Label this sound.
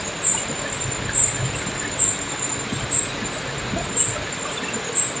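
insects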